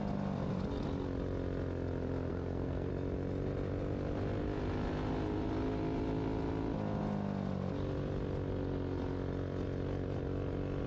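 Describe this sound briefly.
Racing kart engine heard from the driver's seat at full race pace.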